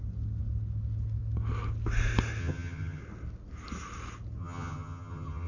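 A person breathing out heavily close to the microphone, three or four long breathy rushes of about a second each, in the cold night air. Under the breaths runs a low steady rumble that stops near the end.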